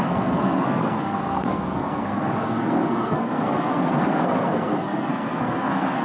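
A heavy truck's engine running steadily as it tows an SUV through snow, with one sharp click about a second in.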